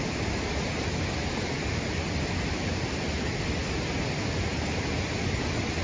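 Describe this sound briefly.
Steady rush of water from a dam spillway cascade pouring over rock into the river below.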